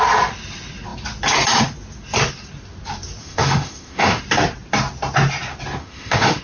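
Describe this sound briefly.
Cutlery clinking and scraping on a plate of pizza fries in irregular, scattered strokes.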